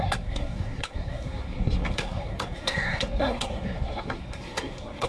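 Heavy cleaver chopping a cobia into pieces on a wooden block: about a dozen sharp chops at an uneven pace, roughly two a second, as the blade goes through flesh and bone into the wood.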